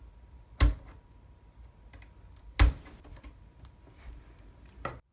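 Clicks and taps of small modelling hand tools on a workbench, with two sharp clicks about two seconds apart and lighter ticks between.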